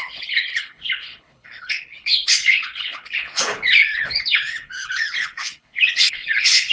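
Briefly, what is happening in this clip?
Budgerigars chattering and warbling nonstop, with squawks and sharp chirps: the courtship chatter of a pair in breeding condition.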